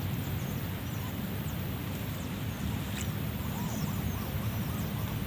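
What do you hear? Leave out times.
Swamp ambience: a steady high insect drone with many short high chirps scattered through it, over a steady low rumble.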